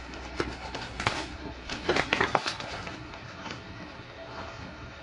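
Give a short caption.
Bubble wrap being pulled and torn off a package.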